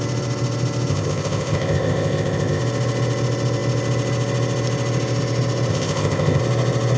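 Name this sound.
disc repair machine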